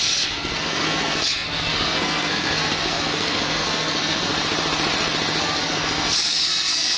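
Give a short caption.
Homemade circular sawmill bench driven by a stationary diesel engine, ripping a long timber plank: the engine runs steadily under load while the blade cuts with a harsh high whine.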